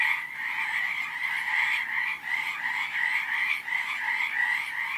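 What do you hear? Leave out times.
A dense chorus of many frogs croaking at once, their rapid calls overlapping into a continuous din with no pauses.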